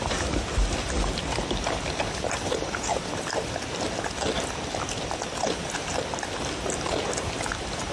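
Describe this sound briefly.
Two dogs eating from a wooden bowl: wet chewing, smacking and licking, with many short clicks.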